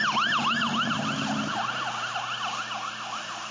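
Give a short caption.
Fire truck sirens.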